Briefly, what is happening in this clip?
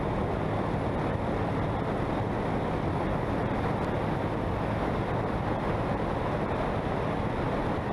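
Single-engine high-wing light aircraft in level flight: engine and propeller running steadily at cruise power, under a constant rush of airflow.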